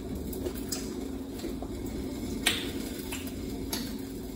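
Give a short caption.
Moong-dal batter frying in ghee under a lid on a gas burner: faint scattered crackles and pops over a steady low hum.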